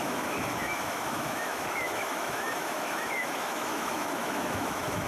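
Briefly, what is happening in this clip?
Distant Airbus A330 jet engines at low power as the airliner rolls along the runway, a steady rush mixed with wind on the microphone.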